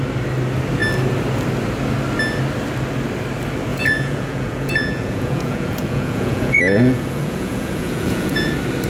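Samsung WD21T6500GV washer-dryer control panel beeping as its buttons are pressed: about six short, high beeps a second or so apart, over a steady low hum. There is a brief louder sound about six and a half seconds in.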